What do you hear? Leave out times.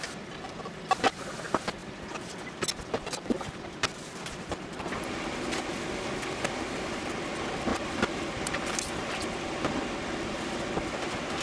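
Cooking at a gas stove.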